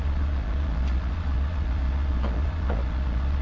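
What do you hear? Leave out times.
Heavy truck's diesel engine running steadily under load as a crane holds a framed wall, with occasional sharp knocks from work on the framing.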